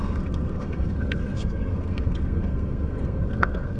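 Steady low hum of a car cabin, with faint scattered clicks and mouth sounds of eating and sipping, and one sharp click a little before the end.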